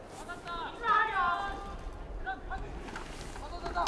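Distant shouted voices on an open football field just before the snap: a few calls about a second in and a short one past the middle, over a steady low outdoor rumble.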